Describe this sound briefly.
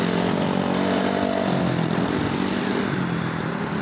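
Small youth dirt bike engines running and revving, their pitch rising and falling as the bikes ride around.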